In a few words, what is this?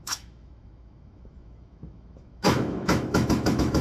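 rifle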